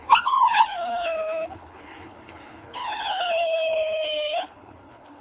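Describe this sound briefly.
A dog whining: a long run of high whimpers that mostly fall in pitch.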